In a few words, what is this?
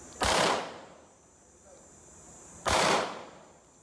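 pistol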